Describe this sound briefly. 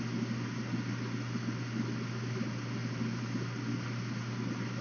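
A steady low mechanical hum with a fluttering rumble beneath it, unchanging throughout.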